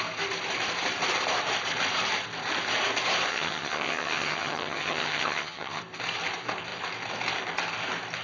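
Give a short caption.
Aluminium foil crinkling as it is folded and pressed down by hand over a baking dish. It is a continuous rustle full of small crackles.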